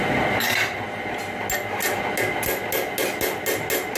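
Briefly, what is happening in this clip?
Steady hum of lathe and workshop machinery.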